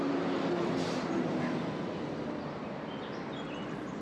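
A passing vehicle makes a loud, steady rush of noise that slowly fades away, with a few faint bird chirps around the middle.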